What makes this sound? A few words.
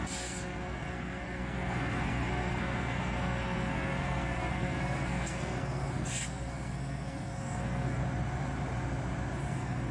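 diesel locomotive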